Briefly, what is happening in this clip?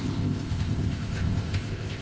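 Historic train, an FS E.636 electric locomotive hauling grey 45000-series passenger carriages, rolling past close by along a station platform: a steady, loud rumble of wheels on rails.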